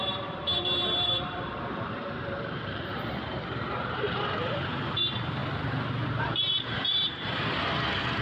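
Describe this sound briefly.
Busy road traffic.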